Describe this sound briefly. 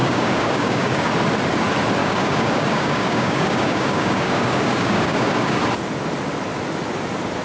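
Waterfalls and cascading stream water rushing steadily.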